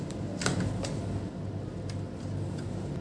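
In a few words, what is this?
laptop parts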